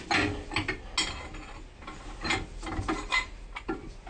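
Metal clinks and knocks, about six separate sharp strikes, as a C-spanner and a long steel lever bar are fitted onto a jammed coilover shock absorber held in a bench vice. The loudest knock comes just after the start.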